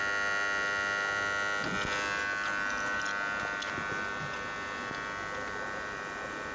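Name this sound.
power inverter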